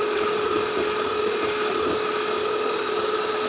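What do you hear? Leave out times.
Electric hand mixer running steadily, its beaters whipping margarine with sweetened condensed milk in a bowl.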